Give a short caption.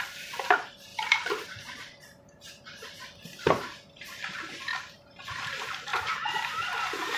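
Woven plastic sacks rustling and being dragged while wooden sticks clatter and knock, irregularly.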